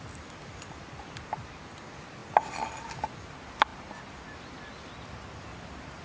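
A kitchen knife knocking and clinking against a wooden chopping board as cauliflower is cut, a handful of irregular sharp clicks, the loudest about a third of the way in and again a little past halfway, over a steady faint hiss.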